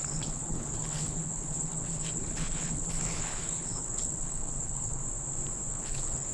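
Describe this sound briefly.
Steady, high-pitched chorus of insects trilling without a break, over a low steady hum, with scattered short rustles and clicks.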